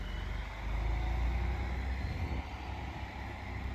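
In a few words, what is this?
truck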